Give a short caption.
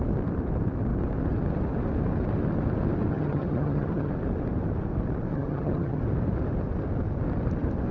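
Airflow rushing over the microphone of a small keychain camera carried on a Parkzone Radian glider in flight: a steady, loud low rumble of wind buffeting.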